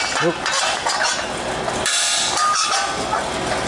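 Strong magnets clacking onto thin steel sheet on a steel workbench, with the sheet metal knocking and scraping against the bench as it is positioned: a run of short sharp clacks and a couple of brief scrapes.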